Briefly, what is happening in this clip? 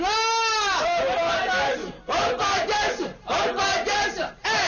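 A woman praying aloud in a loud, impassioned voice, with drawn-out shouted phrases.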